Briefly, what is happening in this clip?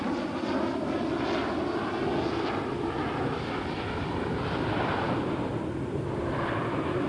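Saab JA 37 Viggen's afterburning Volvo RM8B turbofan running loud as the jet makes a low pass.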